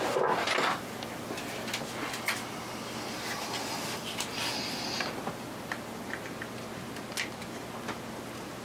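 Handling noise of a clamp and a small wooden part: two sharp knocks about half a second in, then scattered faint clicks and taps.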